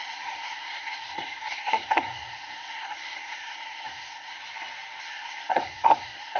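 Ginger-garlic paste and green chillies sizzling in hot oil in a metal kadhai, lightly fried for a spiced potato filling, while a metal spoon stirs them. The spoon scrapes and clinks against the pan twice about one and a half seconds in and several times near the end.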